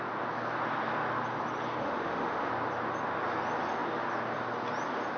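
Distant city road traffic as a steady, even rush. A small bird chirps in short high notes over it, from about one and a half seconds in until near the end.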